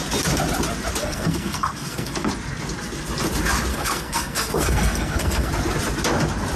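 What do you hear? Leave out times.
Domestic pigeons cooing in a loft, with scattered light clicks and knocks at irregular intervals.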